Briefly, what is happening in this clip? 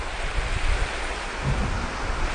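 Wind buffeting the microphone: a steady rush of noise with an uneven low rumble.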